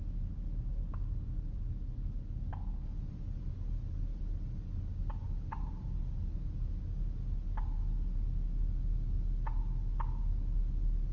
Downe, NJ, USA - wild turkey scuffle
I'm not sure of what happens to the wild turkey at the conclusion of this recording. A barred owl hoots from a nearby tree shortly before the obvious scuffle.